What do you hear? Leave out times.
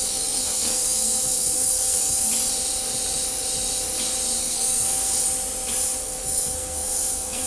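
Airbrush hissing as it sprays paint in short passes, the air swelling and dropping as the trigger is worked, with a steady hum underneath.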